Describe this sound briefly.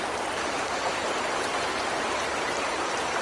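Steady rush of water from a cascading waterfall and stream.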